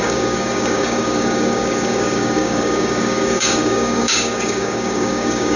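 A thick soup mixture is poured and scraped out of a stainless steel bowl into a slow cooker over a steady low hum. A little past halfway come two sharp metal clinks, about two-thirds of a second apart, from the utensil and bowl.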